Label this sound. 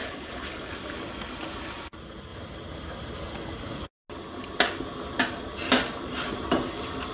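boiling pot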